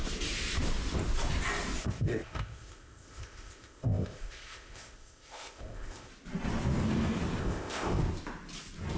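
Laminate countertop being handled and set down onto wooden kitchen base cabinets: scattered knocks and thumps of the slab against the cabinets, the sharpest about three and a half seconds in, with shuffling and handling noise as it is worked into place.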